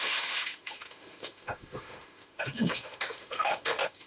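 Rustling and handling noises from rummaging through craft supplies and paper for a pen: a burst of rustling in the first second, then scattered small taps and scrapes.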